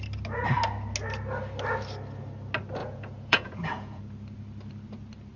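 Screwdriver clicking and scraping on the metal fuel-line fitting of a Holley four-barrel carburetor as the line is loosened: a handful of sharp clicks, with a steady low hum underneath.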